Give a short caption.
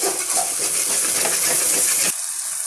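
Taro root (colocasia) pieces frying in oil in a metal kadai with a steady sizzle, while a perforated steel ladle stirs them, scraping and clicking against the pan.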